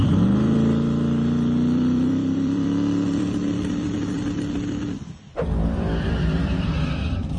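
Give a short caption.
V8-swapped Mazda Miata drag car engine, loud throughout. It rises to a high rev and holds there on the two-step launch limiter.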